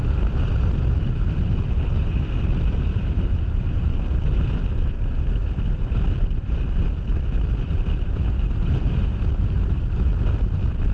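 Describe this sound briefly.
Heavy wind noise buffeting a helmet-mounted action camera on a moving motorcycle, with the Kawasaki Ninja 500R's parallel-twin engine running underneath at road speed.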